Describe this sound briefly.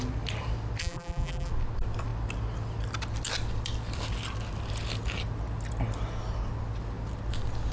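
Close-miked chewing and biting of spicy stir-fried pork intestines, with scattered short clicks of chopsticks picking food from the takeout container. A steady low hum sits underneath.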